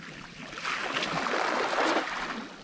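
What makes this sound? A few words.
water splash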